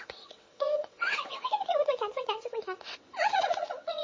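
A woman's voice sped up to a high chipmunk pitch, whining and babbling in short, broken sounds. From about a second in to about three seconds in there is one long whine that falls steadily in pitch.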